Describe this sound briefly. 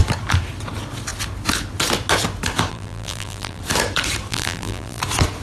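Tarot cards being shuffled and dealt out by hand: an irregular run of crisp snaps and flicks.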